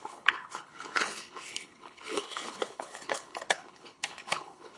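Close-miked eating sounds: a person chewing food, with irregular wet smacks and clicks from the mouth several times a second.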